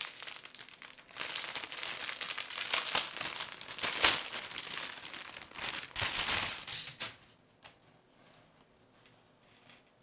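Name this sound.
plastic bag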